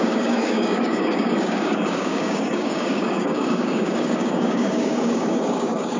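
Steady whining noise of jet aircraft turbines running, an even rush with a thin high whine held above it.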